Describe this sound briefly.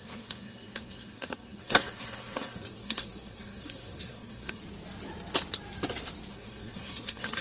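Plastic packaging and bubble wrap being handled while unboxing: scattered light clicks, taps and crinkles at irregular moments.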